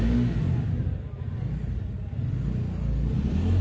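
New Bajaj Dominar 400's single-cylinder engine revved while standing: loud at the start, dropping back about a second in, and climbing again near the end.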